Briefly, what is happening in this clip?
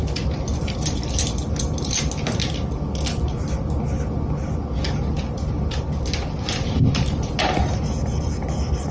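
Apple Pencil tip stroking and tapping on an iPad's glass screen while drawing.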